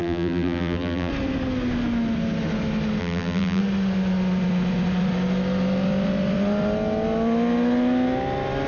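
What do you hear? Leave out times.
BMW S1000RR inline-four engine heard onboard at track pace.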